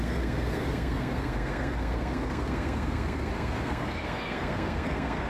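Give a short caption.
Subway train running.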